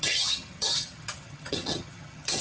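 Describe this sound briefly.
Eggs sizzling in hot oil in a carbon-steel wok while a steel wok ladle stirs and scrapes them, clinking sharply against the pan over and over, over a steady low rumble.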